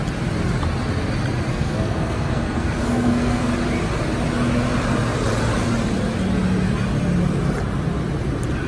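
Steady road traffic noise.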